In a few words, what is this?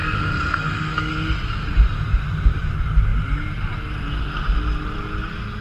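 rapids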